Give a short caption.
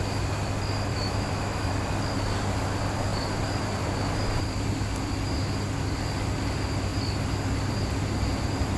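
Crickets chirping steadily in a night-time room ambience, over a constant low hum and hiss.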